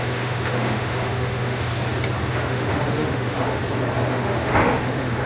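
A steady low hum and hiss of kitchen machinery, with a few light clicks and a soft knock about five seconds in as a grilled fish fillet is laid on a plate.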